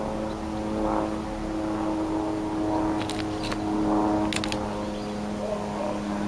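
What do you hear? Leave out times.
Small propeller-driven canard aircraft passing low overhead, its engine and propeller giving a steady droning hum of several pitches that drift slightly.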